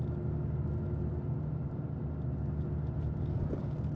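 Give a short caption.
A 2002 MCI D4500 coach's Detroit Diesel Series 60 engine running steadily with a constant low hum, heard from inside the bus, with mechanical rattling over it.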